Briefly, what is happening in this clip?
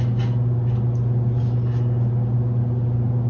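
Room tone dominated by a steady low hum.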